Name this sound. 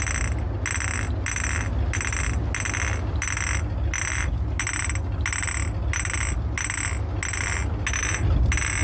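glass bottles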